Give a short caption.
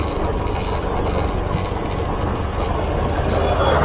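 Motorcycle running steadily at cruising speed, its low engine rumble mixed with wind and road noise.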